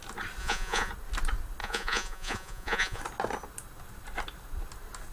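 Quick, irregular metallic clicks and clinks of a wrench being worked on a loosening nut inside a subwoofer cabinet, undoing the bolt that holds its toroidal transformer.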